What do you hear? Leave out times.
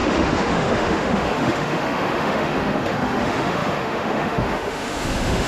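Whitewater rapids rushing and splashing close around a kayak, with wind rumbling on the microphone.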